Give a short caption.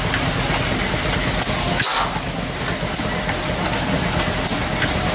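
Large horizontal Ruston & Hornsby stationary engine running steadily.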